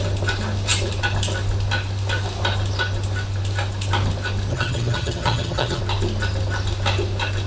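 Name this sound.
dog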